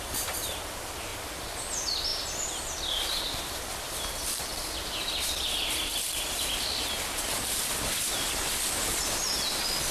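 Songbirds singing several short chirping phrases, with a few crackles of dry leaf litter underfoot and a steady low rumble behind.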